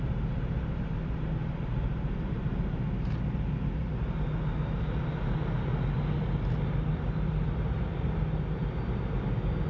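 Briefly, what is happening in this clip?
Steady low engine drone with a hum, from a large ro-ro vehicle carrier's machinery as it manoeuvres to berth.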